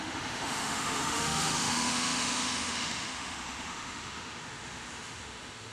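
Motor coach driving past on the road, its engine and tyre noise swelling to a peak about one and a half seconds in and then fading as it pulls away, with a faint high whine that drops slightly in pitch.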